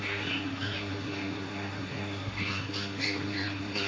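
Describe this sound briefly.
Alexandrine parakeets chirping.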